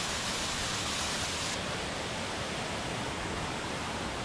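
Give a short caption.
Steady, loud rush of a small waterfall on a mountain stream pouring into a natural pool.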